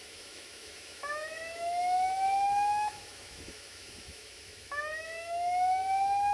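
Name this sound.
siren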